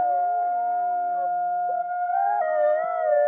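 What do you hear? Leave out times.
A pack of wolves howling in chorus.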